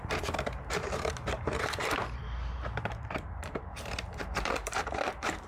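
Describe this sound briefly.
Stiff plastic blister packaging crackling and tearing in irregular bursts as it is worked open by hand, with a few longer stretches of crinkling.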